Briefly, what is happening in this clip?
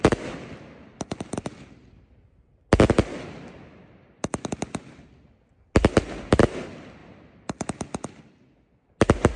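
Fireworks going off: about a dozen volleys of sharp bangs, some in quick rattling clusters, each trailing off in an echoing rumble.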